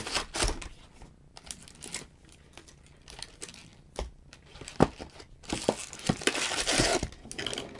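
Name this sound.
card pack wrapper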